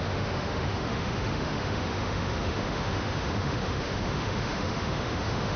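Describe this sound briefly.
Steady, unbroken rushing of a fast-flowing mountain river, heaviest in the low end.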